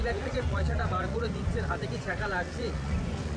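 People talking, over a steady low background rumble.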